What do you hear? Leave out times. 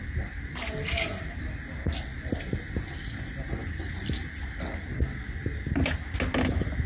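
Water running and splashing in two long spells.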